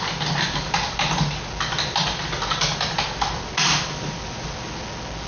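Laptop keyboard being typed on in a quick, irregular run of key clicks for about four seconds, ending with one louder key strike.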